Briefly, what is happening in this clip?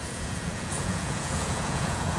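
Freight train cars rolling past on the track.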